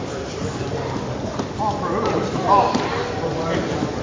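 Indistinct voices echoing in a gymnasium, with one louder voice calling out between about two and three seconds in, and a few faint knocks.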